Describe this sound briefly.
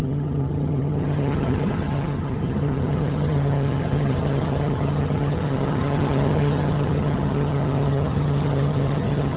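Cabover Peterbilt 362 semi truck running at highway cruising speed: the diesel engine drones steadily at a constant pitch over road and tyre noise.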